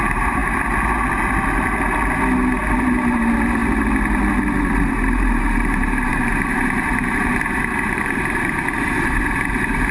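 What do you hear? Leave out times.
Sport motorcycle engine heard from an onboard camera.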